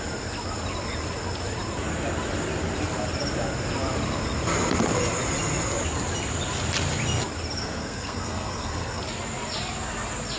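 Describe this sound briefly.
Steady high-pitched drone of insects.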